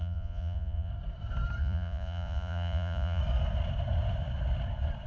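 Wind buffeting on the microphone and road noise from a 2019 Zero SRF electric motorcycle under way. There is no engine note, only a faint whine from the electric drive that rises and falls.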